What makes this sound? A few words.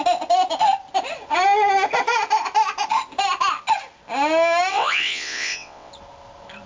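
baby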